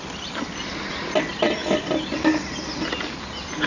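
A few sharp knocks, each with a short ring, the loudest about one and a half seconds in and another near two and a half seconds, from fishing tackle being handled on the angler's metal-railed platform. Faint bird chirping runs underneath.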